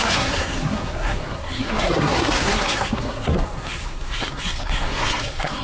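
Kayak paddle strokes through shallow weedy water: a splashing swish from the blade about every two and a half seconds, over a steady low rumble.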